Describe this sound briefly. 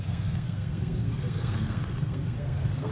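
Steady low outdoor rumble with a few short, high-pitched chirps from small animals.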